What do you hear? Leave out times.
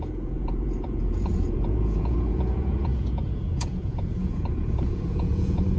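Car cabin noise while driving: a steady low engine and road rumble.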